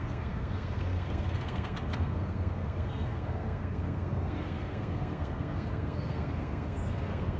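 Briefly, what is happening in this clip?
Tugboat diesel engine running with a steady low rumble and hum, with no change through the stretch.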